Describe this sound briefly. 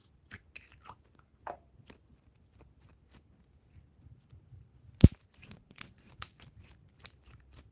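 Hands squeezing and pressing slime and clay: sticky, wet crackles, pops and clicks in scattered bursts.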